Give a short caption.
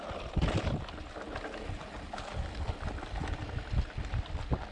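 Trail noise from a Giant Reign E+ electric mountain bike ridden down a dirt and leaf-covered forest trail: tyres rolling over the ground, with frequent knocks and rattles from the bike over bumps, and wind on the microphone.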